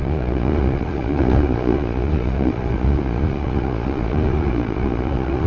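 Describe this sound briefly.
Hankyu 8000-series electric multiple unit running, heard from inside the car: a continuous rumble of wheels on rail and traction equipment.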